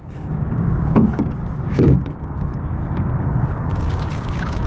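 Sprint canoe under way on flatwater: a steady rush of water and air past the boat, with paddle strokes in the water, the two loudest about one and two seconds in.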